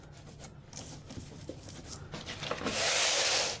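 A reusable baking sheet dragged across a wooden worktop: a loud rushing scrape lasting about a second near the end, after faint rubbing of hands handling dough.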